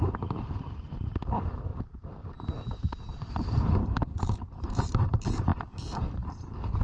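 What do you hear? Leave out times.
Hand-tool work on wooden deck boards: a claw pry bar and hammer knocking, scraping and prying.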